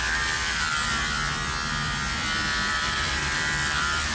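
Cordless electric hair clippers running with a steady buzz, cutting the last of the hair at the back of the head.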